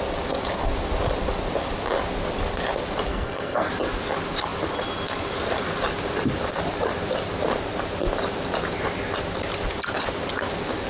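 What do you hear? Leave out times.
A person chewing and crunching leafy vegetables.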